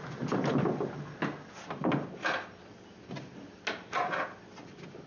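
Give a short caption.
Wooden cabinet panels of an 1800s pump organ being handled and pulled loose.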